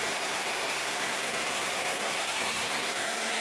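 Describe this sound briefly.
An electric motor appliance powered through a step-down transformer runs loud and steady with a held whine.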